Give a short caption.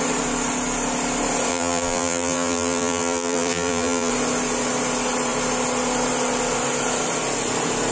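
Single-head computerized quilting machine stitching.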